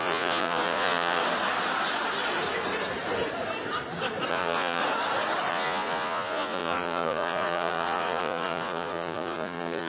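Studio audience laughing, a steady wash of many people's laughter.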